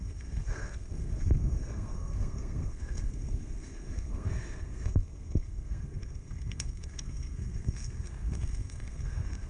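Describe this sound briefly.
Mountain bike rolling over a dirt trail.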